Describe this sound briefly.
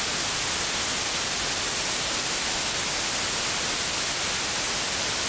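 Steady white noise: an even, unchanging hiss with no breaks, bright in the treble.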